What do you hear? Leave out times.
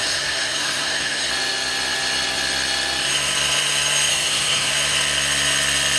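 Electric angle grinder with a cutting disc running, cutting into a plastic drum.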